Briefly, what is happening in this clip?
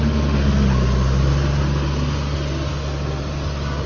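Yanmar YM351A tractor's diesel engine running steadily under load as its rotary tiller churns through a flooded, muddy paddy field, with a constant hiss of churned mud and water over the low engine note.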